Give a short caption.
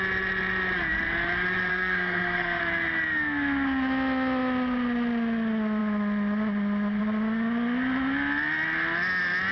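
Racing superbike engine at full race pace, recorded by a camera mounted on the bike.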